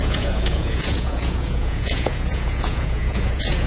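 Poker chips clicking as a player handles them at the table: short, irregular light clicks, two or three a second, over a low steady hum.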